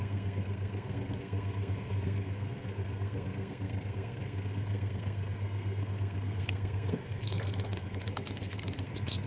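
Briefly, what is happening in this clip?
Hands handling gold tinsel trim and bamboo skewers.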